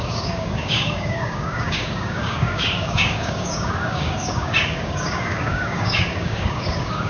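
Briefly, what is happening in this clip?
Many birds calling and chirping over a steady low rumble.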